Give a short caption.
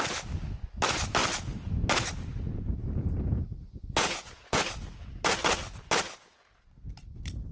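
Pistol shots fired in quick pairs and short strings.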